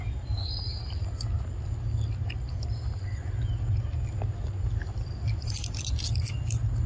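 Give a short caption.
Macaques tearing and chewing crisp cabbage leaves.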